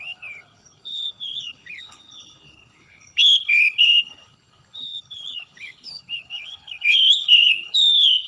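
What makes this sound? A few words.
magpie-robin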